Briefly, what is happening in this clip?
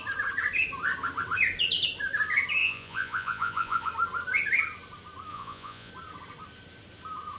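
Many zebra doves (perkutut) singing at once: a steady run of short cooing notes.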